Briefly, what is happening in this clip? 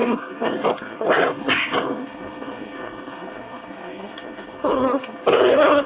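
Bull terrier barking and yipping in quick short bursts, worked up and angry.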